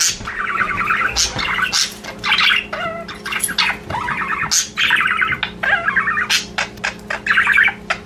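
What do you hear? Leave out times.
Several budgerigars chattering and warbling together: a dense run of chirps, squawks and sharp clicks.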